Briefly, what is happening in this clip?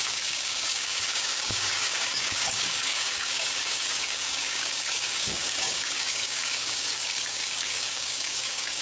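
Sliced vegetables, tomatoes among them, deep-frying in hot oil: a steady, dense sizzle that slowly grows quieter.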